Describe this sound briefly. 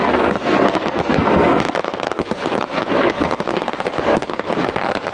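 Aerial fireworks display: shells bursting in a dense, unbroken barrage of bangs and crackle.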